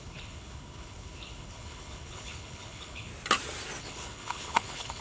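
A few faint high chirps over a quiet background, then, from about three and a half seconds in, a handful of sharp light clicks and clinks: a metal spork knocking against a metal camping mug as it is set in, and a plastic cup being handled.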